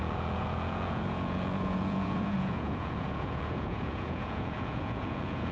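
Honda CB350's air-cooled single-cylinder engine and exhaust running steadily at road speed, mixed with heavy wind rush on the bike-mounted microphone. A steady engine hum rises slightly in pitch for the first few seconds, then turns rougher and more wind-dominated.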